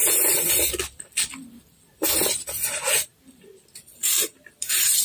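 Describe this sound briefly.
A person slurping noodles from a curry noodle soup.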